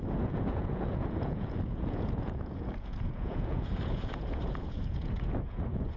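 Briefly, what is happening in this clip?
Wind buffeting the microphone of a GoPro Hero 3 Black on a downhill mountain bike at speed, over the steady rumble of the Bergamont BigAir 6.1's tyres on a dirt and rock trail, with frequent knocks and rattles from the bike over the rough ground.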